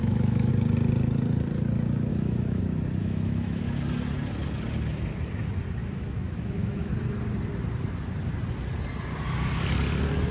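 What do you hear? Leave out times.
Road traffic: cars and motorbikes going by, a steady low rumble of engines and tyres.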